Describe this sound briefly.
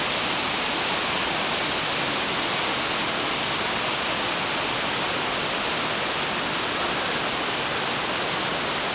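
Rushing water of the rocky stream at Torc Waterfall tumbling and splashing over boulders in small cascades, a steady, unbroken rush.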